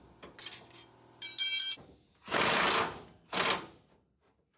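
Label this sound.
impact wrench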